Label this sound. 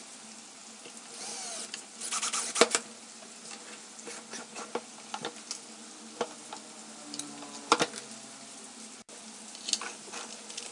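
handling noise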